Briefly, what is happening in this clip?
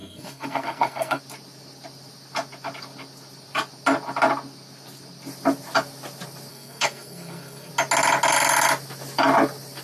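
Metal tooling being handled on a workbench: scattered clicks, clinks and knocks of a drill chuck, machine vise and collet being picked up and fitted.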